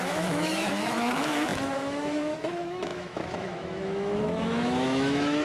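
Two drag-racing cars launching side by side and accelerating hard down the strip, engine pitch climbing and dropping back at several gear changes.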